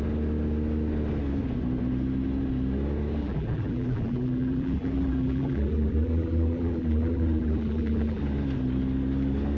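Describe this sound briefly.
Polaris RZR 800 side-by-side's twin-cylinder engine running under way, heard from the driver's seat. Its pitch rises and falls again and again as the throttle is opened and eased off.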